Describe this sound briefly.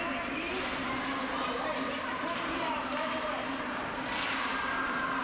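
Ice hockey game in an echoing rink: voices calling out over a steady hum.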